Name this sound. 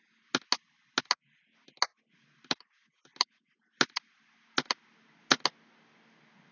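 clicks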